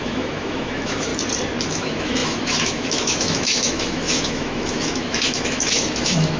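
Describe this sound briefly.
Plastic milk packets crinkling and scissors snipping as the packets are cut open and emptied into a bowl: irregular crackles and clicks over a steady low hum.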